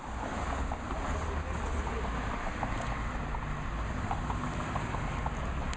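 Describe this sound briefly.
Steady wind rumble on the microphone over a haze of outdoor traffic noise.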